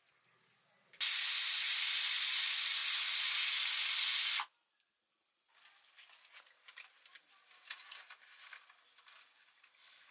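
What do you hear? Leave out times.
Pressure cooker whistle.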